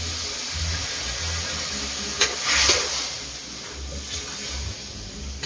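Water poured into a hot wok of frying pork, sizzling and hissing as it steams, with a click and a louder burst of sizzle about two and a half seconds in before it dies down.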